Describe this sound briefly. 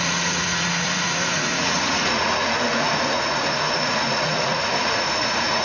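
Pilatus PC-6 Porter's engine and propeller running at low taxi power on the ground: a steady drone with a high whine above it, the pitch drifting slightly as the plane taxis.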